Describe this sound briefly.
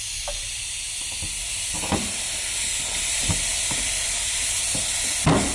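Compressed-air blow gun hissing steadily as it blows metal drill chips out of a drilled rivet hole in a snowmobile running-board bracket.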